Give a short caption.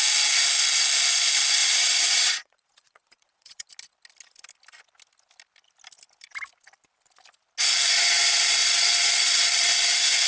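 Wood lathe running with a cutting tool scraping a spinning wooden spindle: a steady motor hum mixed with the noise of the tool on the wood.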